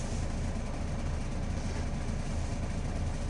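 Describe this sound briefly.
Scania L113CRL bus's rear-mounted 11-litre six-cylinder diesel engine running steadily, heard from inside the passenger saloon as a constant low drone.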